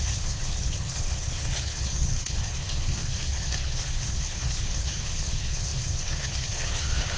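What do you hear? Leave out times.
Sliced onions sizzling steadily in hot oil in a nonstick pan as tomato wedges are dropped in.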